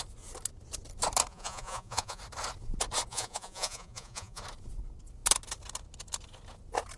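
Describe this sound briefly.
Lionel O-scale model train cars being set onto three-rail track and coupled one after another. Irregular clicks, clacks and short scrapes come from their wheels and couplers.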